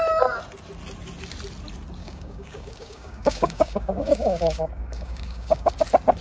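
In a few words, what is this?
rooster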